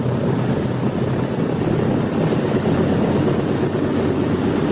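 B-17 Flying Fortress's four Wright Cyclone radial engines running steadily at low power as the bomber rolls out along the runway after landing, in a muffled old film soundtrack.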